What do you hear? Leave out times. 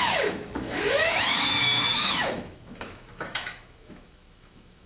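Corded electric drill driving a 6-inch OlyLog screw through the top trim into the upright trim piece. Two short trigger bursts come first.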